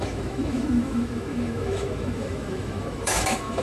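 A steel pot of sugar syrup lifted off a gas stove's metal pan supports gives a sharp double clank about three seconds in, with a brief ring after.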